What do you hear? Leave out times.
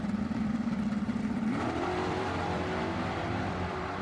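A Mopar muscle car's V8 idles with a rough rumble at the drag-strip starting line.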